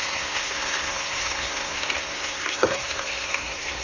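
Pork pieces frying in hot oil in a pan, a steady sizzle with fine crackles, with a quarter cup of water just added to the oil. A single sharp knock about two and a half seconds in.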